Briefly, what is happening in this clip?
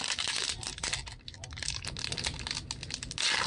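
Foil wrapper of a 2009 Upper Deck Signature Stars card pack crinkling and tearing as it is handled and opened.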